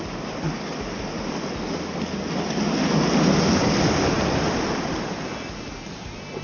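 Ocean surf: a wave surges in, rising to a peak about two and a half to three and a half seconds in and then washing back, over a steady wash of sea noise.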